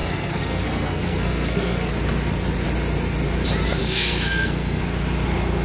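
Diesel engine of a tractor-trailer semi truck running steadily as the rig rolls slowly past and pulls away, with a short hiss of air a little under four seconds in.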